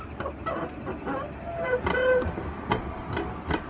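A ribbed plastic log roller on playground equipment knocking and clacking irregularly as a man stands on it and it rolls under his feet. Laughter comes in just past the middle.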